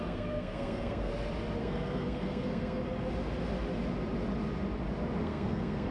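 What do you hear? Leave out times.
Metro train running.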